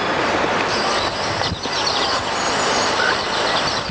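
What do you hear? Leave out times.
Outdoor ambience: a steady rushing noise, with short high bird chirps over it.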